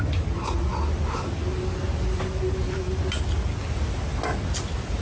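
Scattered light clicks and taps of utensils against bowls and dishes at a home meal, about a dozen in all, over a steady low rumble.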